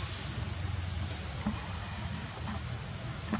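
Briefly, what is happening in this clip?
Insects droning: one steady high-pitched whine that does not change, over a low rumble.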